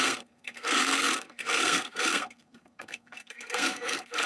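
Domestic sewing machine stitching through linen in short runs of about half a second, stopping and starting three times, then several shorter, quieter bursts in the second half. This is the second pass of a French seam being sewn along a pocket edge.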